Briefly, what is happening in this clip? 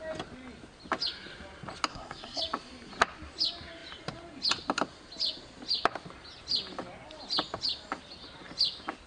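Small clicks and taps of a hand screwdriver and fingers working the screws and plastic of a door-mirror guard, with birds chirping in the background.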